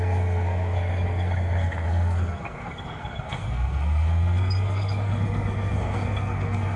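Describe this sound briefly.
Heavy earthmoving machine's diesel engine running hard with a steady low drone.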